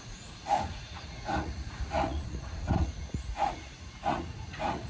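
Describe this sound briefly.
Steam locomotive pulling away.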